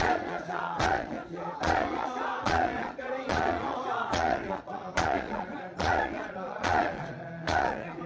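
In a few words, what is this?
chest beating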